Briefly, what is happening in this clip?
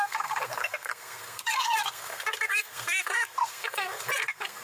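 Two voices sped up into high-pitched, unintelligible chatter, as time-lapsed audio sounds, with quick clicks of plastic building pieces handled on a table.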